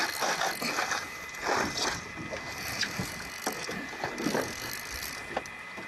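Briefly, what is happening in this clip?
Irregular clicks and knocks at no steady rate.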